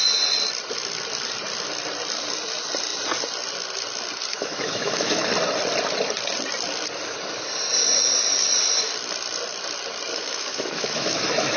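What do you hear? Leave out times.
Scuba diver breathing through a regulator underwater.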